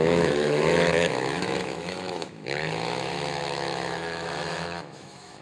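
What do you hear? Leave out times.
Several racing quad ATVs' engines revving through the turns of a dirt oval, their pitch rising and falling as they accelerate and back off.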